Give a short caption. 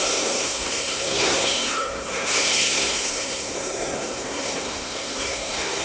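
Loaded coal wagons of a long Babaranjang coal train rolling slowly past, their steel wheels grinding on the rails in a steady noise with faint squealing tones.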